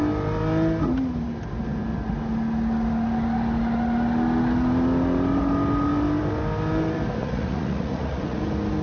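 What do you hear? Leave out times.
Porsche 718 Cayman GT4's 4.0-litre flat-six running hard on track, heard from inside the cabin. The engine note rises as it accelerates and falls as it slows for corners.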